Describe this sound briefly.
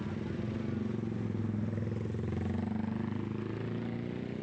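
Busy street traffic: motorcycles and cars passing close by in a continuous stream.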